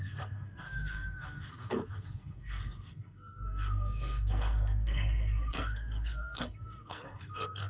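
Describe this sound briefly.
Light scraping and ticking of a metal head gasket being handled and worked loose on a bare engine block.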